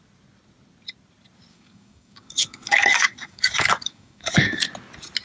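Small plastic clicks and crackles as the plastic body of a Hornby OO-gauge model locomotive tender is handled and pressed back onto its chassis. The clicks come in a cluster from about two to four and a half seconds in, with a few lighter ones after.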